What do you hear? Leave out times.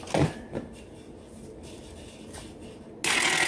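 A plastic clack as the Dash mini ice cream maker's motor head is seated on its freezer bowl.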